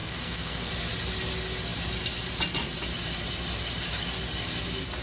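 Bandsaw running and cutting through a thick cork block, a steady hiss over the motor's low hum, dropping a little in level near the end.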